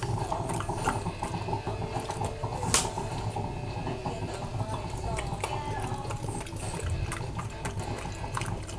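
French bulldog licking its lips and chewing: faint, irregular wet mouth clicks, with one sharper click a little under three seconds in.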